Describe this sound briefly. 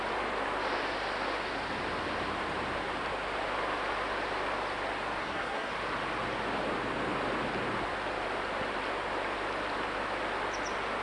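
River water rushing steadily past a concrete bank.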